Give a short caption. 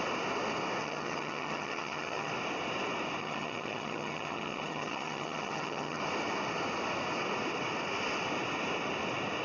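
Gulf of Mexico surf breaking and washing up a sandy beach: a steady rush of whitewater that swells and eases as successive waves come in.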